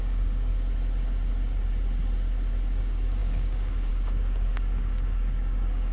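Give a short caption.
2011 Lexus IS250C's 2.5-litre V6 idling with the air conditioning running, heard from inside the cabin as a steady low drone.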